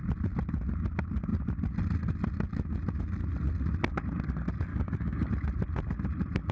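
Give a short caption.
A Razor scooter's small hard wheels rolling fast over a concrete sidewalk at about 10 mph: a steady loud rumble with frequent sharp clicks and knocks.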